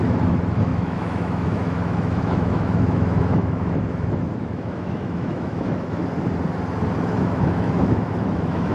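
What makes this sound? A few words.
semi truck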